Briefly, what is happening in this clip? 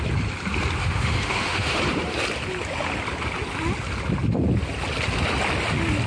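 Wind buffeting the microphone over choppy river water slapping against the bank.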